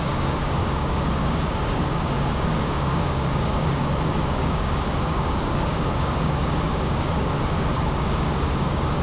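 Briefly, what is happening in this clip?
Helicopter in flight: loud, steady engine and rotor noise with a constant low drone that does not change.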